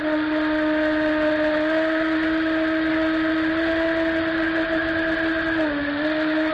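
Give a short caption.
Motor and water-jet drive of a radio-controlled jet boat running under throttle, heard from on board.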